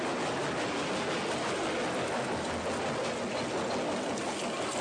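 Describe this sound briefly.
Industrial crushing machine grinding and clattering through material with a loud, dense, continuous noise.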